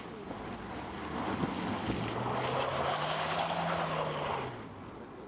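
VW Tiguan engine revving hard as the SUV drifts on snow, with a loud hiss of spinning tyres and thrown snow. The revs climb about one and a half seconds in, hold for a few seconds, then drop off and the hiss fades near the end.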